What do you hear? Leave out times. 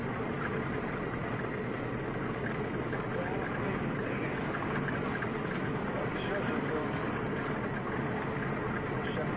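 Steady engine and road noise inside a moving car, with indistinct voices in the background.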